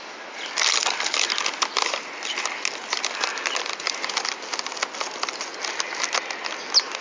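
Irregular crinkling and crackling of a food wrapper being handled, starting about half a second in, with one short high bird chirp near the end.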